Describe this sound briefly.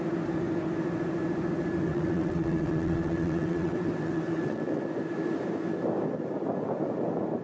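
SM42 diesel-electric locomotive running under power as it pulls out with a passenger train: a steady engine hum with a fainter, higher steady whine over it.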